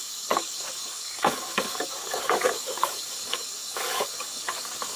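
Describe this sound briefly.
Insects chirring steadily, with scattered short knocks, clicks and rustles.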